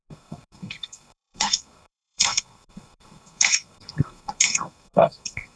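Computer keyboard keys clicking as text is typed: separate sharp key clicks, roughly one a second, with near silence between them.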